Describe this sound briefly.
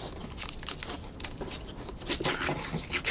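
Roll of white masking tape being peeled off and pressed down along the edge of watercolour paper: irregular crackling and tearing of the tape unpeeling, with light rubbing and ticks as fingers smooth it onto the paper.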